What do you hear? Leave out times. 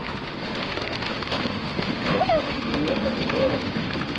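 Small goat-drawn cart rolling along an asphalt driveway: a steady crackling from the wheels on the pavement, dotted with light irregular clicks. Faint voices come and go in the background.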